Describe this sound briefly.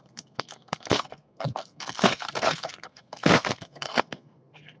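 Gloved hands unwrapping and opening a sealed trading-card box: plastic wrap crinkling and cardboard scraping in irregular bursts, with sharp clicks and taps between them.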